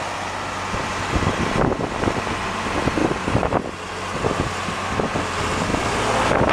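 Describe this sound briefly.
John Deere 4640 tractor's six-cylinder diesel engine running as the tractor drives around, its note rising and falling a little, with wind buffeting the microphone.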